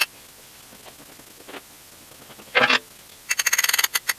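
Small metal jointer parts being handled on a steel bench. A quick run of sharp metallic clicks at the start, a single dull clunk about three seconds in, then another rapid run of clicks, about ten a second, near the end.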